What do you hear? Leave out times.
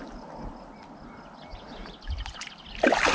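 Water lapping and splashing at a rocky lake shore.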